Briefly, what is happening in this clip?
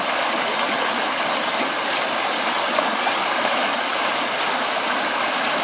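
Shallow creek flowing steadily, an even rushing of water.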